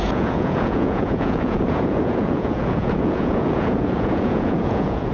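Steady rush of passing highway traffic, tyre and engine noise from cars going by close to the microphone, with wind buffeting the microphone.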